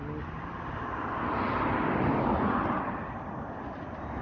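A road vehicle passing by under the railway bridge: its tyre and engine noise swells to a peak a little after two seconds in, then fades.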